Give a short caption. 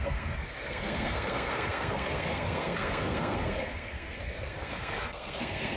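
Small waves washing onto a sandy shore, with wind blowing across the microphone.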